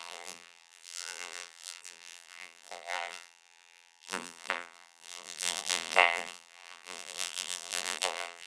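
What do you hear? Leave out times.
Kitchen knife cutting the rind off a whole pineapple on a wooden cutting board.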